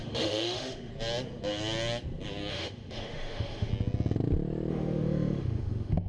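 Kawasaki D-Tracker supermoto's single-cylinder engine revved up and down in a series of quick throttle blips, then held at higher revs for about a second, with a few sharp clacks about six seconds in.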